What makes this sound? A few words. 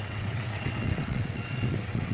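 truck reversing alarm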